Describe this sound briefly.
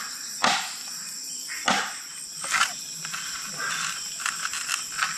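A machete striking bamboo.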